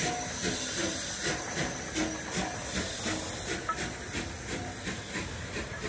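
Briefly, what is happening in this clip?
Rebuilt Bulleid West Country class steam locomotive 34046 Braunton pulling away from a stand, its three-cylinder exhaust beating in a steady rhythm over hissing steam. The sound grows louder as the engine draws past.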